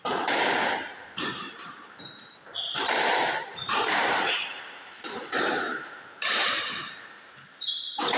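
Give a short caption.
A squash rally.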